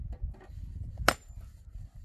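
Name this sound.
sledgehammer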